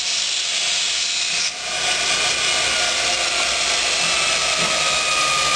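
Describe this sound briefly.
Bench-grinder belt attachment running an abrasive belt, with a steel railroad spike held against it at the contact wheel.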